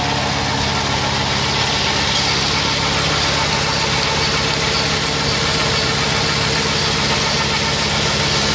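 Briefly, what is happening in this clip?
Milking system's vacuum pump running steadily during the pre-rinse, with a strong hiss of warm water and air being sucked through the milking clusters and lines. It is a constant machine hum under the hiss, with no change in pace.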